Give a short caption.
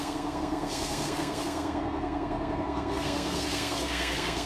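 A machine running steadily at a constant pitch, with hissing that comes and goes on top.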